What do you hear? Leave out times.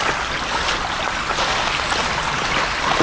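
Footsteps in a thin layer of snow on a trail, irregular soft strikes over the steady rush of a small creek running alongside.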